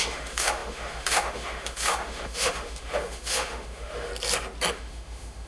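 Chef's knife chopping scallion greens on a cutting board: quick, even knocks of the blade on the board, about three a second, thinning out near the end.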